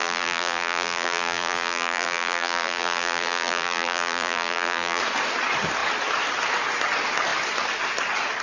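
An audience applauding steadily, easing off slightly near the end.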